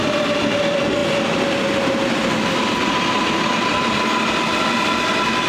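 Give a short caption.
R188 subway train pulling into a terminal station and slowing to a stop.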